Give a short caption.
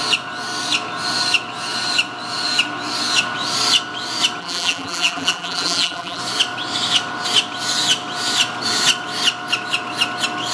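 Peregrine falcon nestling calling over and over as it is handled for banding.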